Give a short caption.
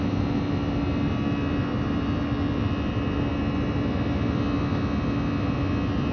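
Airbus A321's CFM56 turbofan engines heard from inside the cabin during climb-out: a loud, steady rumble with a buzz of several steady tones over it, the CFM buzz.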